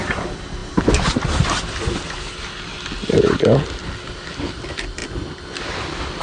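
Scattered small clicks and rustles from handling a spinning rod and reel, with a laugh trailing off at the start and a short voiced sound about three and a half seconds in.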